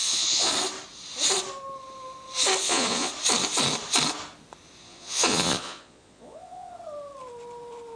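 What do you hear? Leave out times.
A frightened, defensive cat, back arched and fur puffed, growl-yowling in long wavering calls that fall in pitch.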